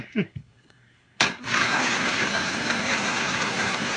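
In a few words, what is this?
blender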